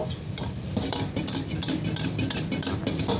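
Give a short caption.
Fried rice stir-fried in a wok over a gas burner.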